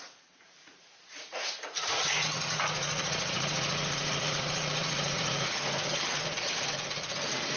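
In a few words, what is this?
small engine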